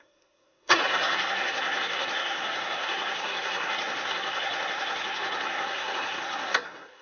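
Rotax 587 two-stroke twin of a 1993 Sea-Doo GTS cranked over on its electric starter for a compression test, a fast, even churning that starts about half a second in and stops abruptly near the end. The magneto-side cylinder reads 149 PSI on it: good, even cold compression.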